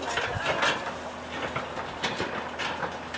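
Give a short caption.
Horses walking on a rocky dirt trail, with scattered irregular knocks of hooves and footsteps.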